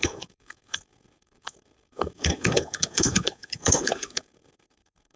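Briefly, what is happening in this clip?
Computer keyboard being typed in three short bursts of key clicks, with silent pauses between them.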